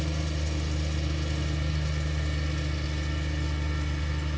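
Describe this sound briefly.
Riding lawn mower engine running steadily as it mows.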